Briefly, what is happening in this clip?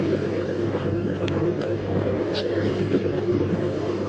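A steady low mechanical hum aboard a fishing boat, with wind and water noise. A few faint metallic clicks come as split-ring pliers work the slow-pitch jig's ring and assist hooks.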